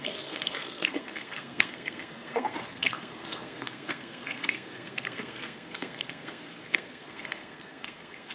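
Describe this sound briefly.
A person eating noodles and stewed beef close to the microphone: slurping and chewing, with many small wet smacks and clicks.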